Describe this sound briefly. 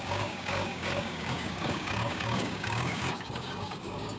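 JCB 3DX backhoe loader's diesel engine running and revving up and down in repeated surges as the loader works.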